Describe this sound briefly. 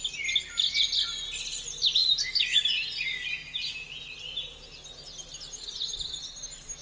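Many birds singing and calling at once, a dense chorus of short chirps and trills, over a faint steady low hum.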